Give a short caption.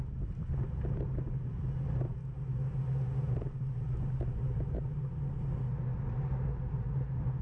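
Steady wind and road rumble from a bicycle moving at race speed, with scattered short clicks and rattles throughout.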